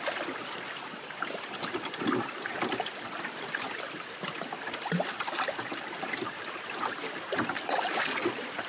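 Shallow river water trickling and burbling over stones, a light, even patter of small splashes. A few sharp clicks stand out, the loudest about seven and a half seconds in.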